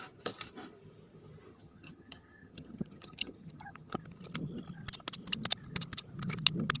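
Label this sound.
soldering tools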